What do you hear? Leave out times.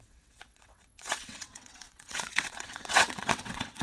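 A 2019 Topps Heritage baseball card pack wrapper being torn open and crinkled by hand.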